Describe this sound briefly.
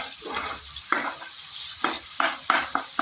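Minced mutton frying in hot cooking oil in a kadhai, a steady sizzle.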